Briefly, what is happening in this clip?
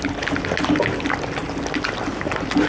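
Bernese mountain dog puppies lapping and slurping porridge from a stainless steel feeding dish: a dense run of quick, wet licks and clicks.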